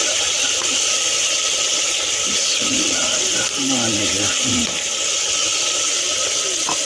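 A terracotta dish clicking sharply against the rim of a clay cooking pot about five times, twice in quick succession near the end, as chopped coriander and green chillies are scraped into the curry. A steady hiss runs underneath.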